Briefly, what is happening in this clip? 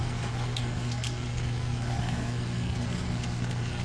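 Light handling noises, faint clicks and rustles of a small metal tool working a wooden top bar, over a steady low hum.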